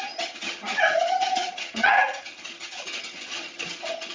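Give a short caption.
A spaniel whining and yelping in excitement for her food, with her claws clicking fast and unevenly on a wooden floor as she prances.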